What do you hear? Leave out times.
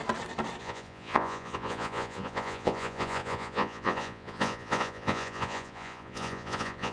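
A hand-held stone crushing and grinding nuts on a wooden cutting board: a dense, continuous run of crunching and scraping strokes of stone against wood.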